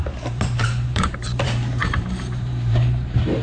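A DVD box set being handled: a string of irregular clicks and knocks from the plastic disc tray and cardboard case, over a steady low hum.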